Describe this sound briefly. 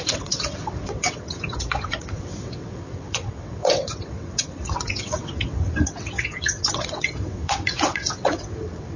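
Water dripping and splashing in scattered small drops around a shallow glass dish of bath water.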